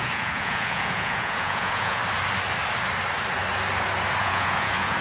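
Steady roar of city street traffic, with a low engine hum joining about halfway through.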